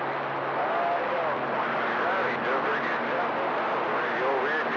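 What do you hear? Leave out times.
CB radio receiver on channel 28 picking up distant skip: garbled, hard-to-make-out voices through static. Steady whistling tones sound under the voices at times.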